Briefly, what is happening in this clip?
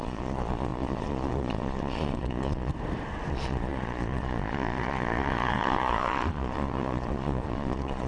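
Steady, loud wind rumble buffeting a chest-mounted action camera's microphone as a bicycle is ridden along a paved road.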